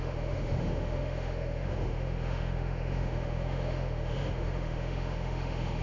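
A steady low engine hum, like a vehicle idling, holding even with no rise or fall.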